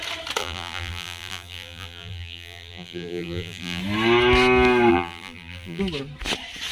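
A cow mooing: a short call about two and a half seconds in, then one long, loud moo, and another brief call just after it.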